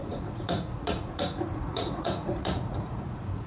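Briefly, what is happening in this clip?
Sharp plastic clicks as a screwdriver turns the cross-head adjusting screw on a toilet cistern's fill valve to set the water level. The clicks come irregularly in two runs.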